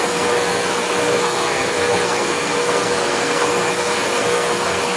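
Low steady hiss with a thin, steady hum underneath: room tone, with no distinct sound events.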